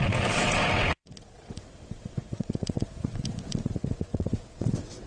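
An engine running, with wind gusting hard on the microphone, cut off abruptly about a second in. After that there are only faint, irregular crackles and taps.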